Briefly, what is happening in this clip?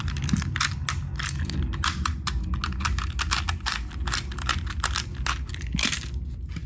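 Irregular plastic clicks and taps from handling a battery-powered Thomas & Friends toy engine, Victor, while trying to get it going; it does not run.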